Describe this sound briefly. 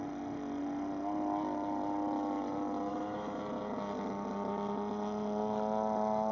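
Radio-controlled aerobatic model airplane's engine and propeller running in flight, growing louder as the plane nears.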